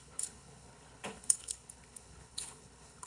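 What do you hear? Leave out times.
Eating sounds: braised chicken pulled and chewed, with a spoon and chopsticks clicking against ceramic bowls.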